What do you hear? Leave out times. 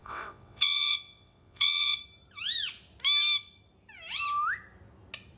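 Rose-ringed parakeet (Indian ringneck) calls.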